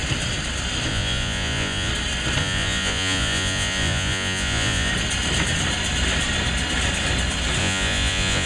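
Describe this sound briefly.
John Deere small square baler running in a hayfield, its engine and plunger making a steady mechanical clatter.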